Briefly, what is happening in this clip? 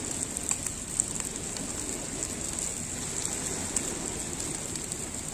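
Pangasius catfish grilling over a fire after being basted with spice paste: a steady sizzling hiss with scattered crackles and pops.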